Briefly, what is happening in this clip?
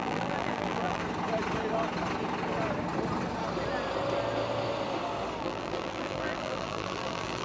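A bus engine running steadily, with people talking over it.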